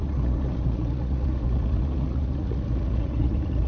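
Boat engine idling, a steady low rumble.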